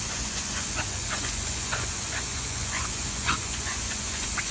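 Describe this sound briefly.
Garden hose spray nozzle hissing steadily as its water jet plays across a lawn.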